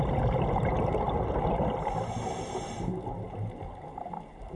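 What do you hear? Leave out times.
A diver's scuba regulator breathing underwater: hissing inhales and bubbling exhales.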